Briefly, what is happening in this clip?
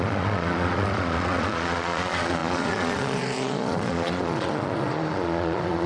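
Drag-racing street cars' engines, among them Holden Commodores: engines idling at the line.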